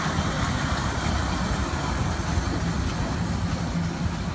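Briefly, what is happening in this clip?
SNCF 241-A class 4-8-2 steam locomotive 241 A 65 running light past at low speed.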